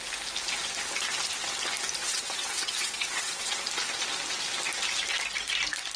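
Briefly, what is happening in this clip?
Starch-coated mackerel pieces deep-frying in hot oil.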